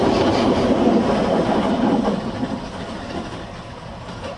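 Narrow-gauge passenger carriages rolling past on the track, their wheels clacking over the rail joints. The rumble fades steadily after about two seconds as the last carriage draws away.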